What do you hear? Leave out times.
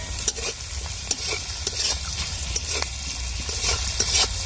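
Sliced onions and green capsicum sizzling in oil in a metal kadai while a metal spatula stirs them, scraping against the pan in short, irregular strokes over the steady hiss of the frying.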